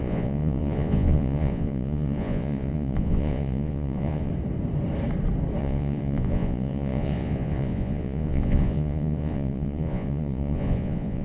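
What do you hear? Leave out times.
Steady low rumble of a car driving at road speed, heard from inside the cabin: engine and tyre noise.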